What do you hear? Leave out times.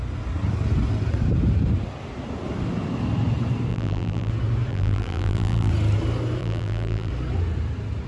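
Street ambience while walking: traffic sound over a low rumble.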